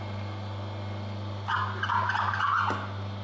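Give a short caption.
Oscar DA1000 cold-press slow juicer's motor humming steadily as its auger presses diced apple.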